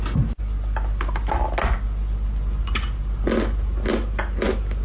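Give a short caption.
Close-up crunching of hard white chalk being bitten and chewed.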